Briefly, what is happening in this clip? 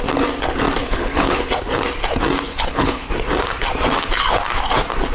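Close-up crunching and chewing of a block of refrozen buckwheat ice: a dense run of crisp crunches.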